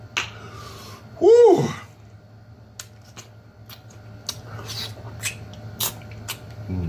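A man's drawn-out 'mmm' of enjoyment, rising then falling in pitch, about a second in, the loudest sound. Then a run of wet lip-smacking and sucking clicks as he picks at sticky pig feet with his fingers and sucks his fingertips, with a shorter hum near the end.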